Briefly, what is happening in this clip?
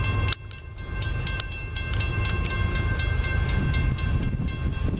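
Freight cars rolling past close by, a steady rumble and clatter of wheels on rail.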